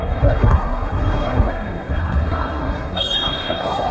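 Wrestling referee's whistle blown once near the end, a short, steady, shrill blast, over voices in a large gym; a single thump comes about half a second in.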